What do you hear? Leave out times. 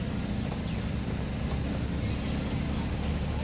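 Steady low rumble of a moving vehicle and road noise outdoors, with faint scattered ticks.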